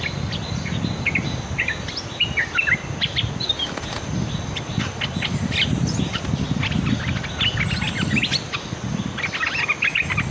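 Bulbuls calling back and forth in rapid runs of short, harsh chirps and chattering notes: a caged decoy bulbul scolding a wild bulbul that has come to its cage. The calls come in clusters, thickest about two and a half seconds in and again near the end.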